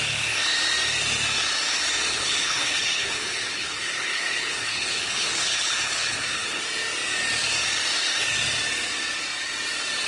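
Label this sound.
rotary polisher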